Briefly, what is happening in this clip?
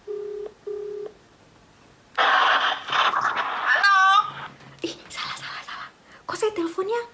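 Phone ringback tone over the phone's speaker.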